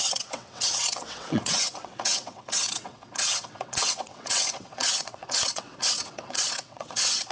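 Hand ratchet clicking in steady back-and-forth strokes, about two a second, as it runs a long starter mounting bolt in by hand.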